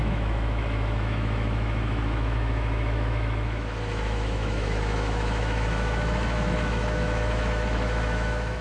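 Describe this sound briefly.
John Deere 4044R compact tractor's diesel engine running under load as it drags a box blade over snow and gravel, its pitch drifting up and down with throttle and speed.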